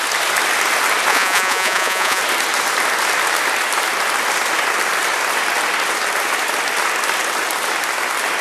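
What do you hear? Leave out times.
Audience applause.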